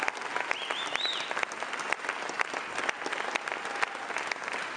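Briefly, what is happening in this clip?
Concert audience applauding, a dense patter of clapping throughout.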